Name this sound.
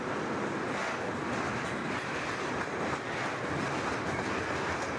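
freight train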